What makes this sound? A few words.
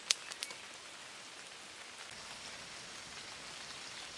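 campfire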